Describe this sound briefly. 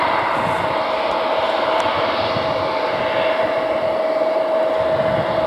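Turbofan engines of a KLM Embraer regional jet running at low taxi power as it turns onto the runway. They give a steady whine with one held tone over an even rushing hiss.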